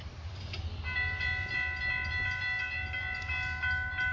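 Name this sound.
crossing bell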